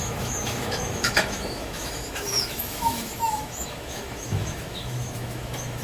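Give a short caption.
A dog whimpering.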